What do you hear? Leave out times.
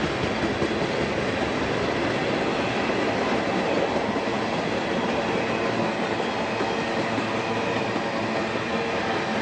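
Freight cars of a mixed train (boxcars and tank cars) rolling past close by: a steady sound of steel wheels running on the rails.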